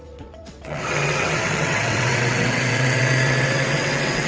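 Electric mixer grinder with a steel jar pulse-grinding dry roasted sesame seeds and peanuts: after a short lull the motor starts again about a second in, runs steadily, and spins down near the end.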